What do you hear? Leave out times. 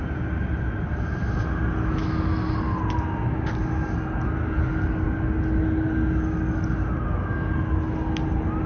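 Outdoor city background: a steady low rumble and hum.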